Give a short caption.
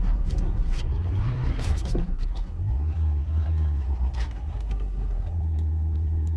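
Classic Lada Zhiguli's four-cylinder engine, heard from inside the cabin, pulling hard on a loose snowy track.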